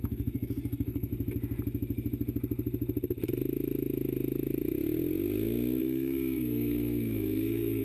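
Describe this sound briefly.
Quad bike (ATV) engine running under load as it is ridden.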